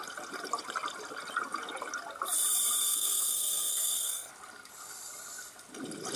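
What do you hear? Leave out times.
A scuba diver breathing through a regulator underwater. A short hiss on each inhalation alternates with a longer bubbling rush of exhaled air, in a steady cycle of about five breaths.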